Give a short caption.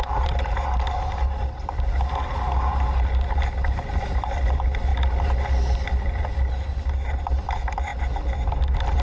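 Bicycle ridden over a rough trail: a steady low rumble of wind and tyre noise, with frequent small rattles and clicks.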